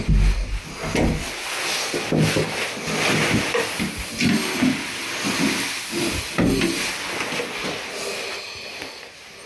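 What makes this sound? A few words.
knocks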